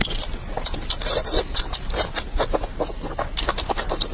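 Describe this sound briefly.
Close-up eating sounds: chewing and crunching of flour-coated fried fish in a thick sauce, with many small wet mouth clicks and smacks throughout.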